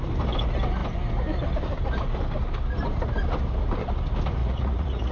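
Off-road jeep's engine running as it drives over a rough, rocky dirt track, with a steady low rumble and frequent rattles and knocks from the bumps.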